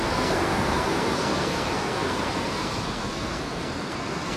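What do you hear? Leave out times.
Ocean surf breaking on a sandy beach.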